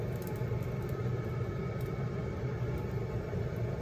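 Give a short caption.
Pork stir-frying in a nonstick pan: a steady sizzle, with a wooden spatula scraping and knocking against the pan in scattered sharp clicks.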